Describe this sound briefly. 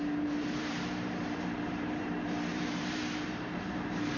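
Machinery running in a tanker ship's pump room.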